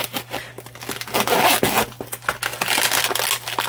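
Holographic plastic zipper pouch crinkling and crackling as it is handled, with its zip pulled open in two longer noisy runs.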